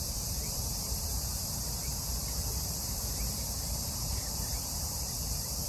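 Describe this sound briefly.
Steady, unbroken high-pitched chorus of insects in the riverside grass, over a low rumble.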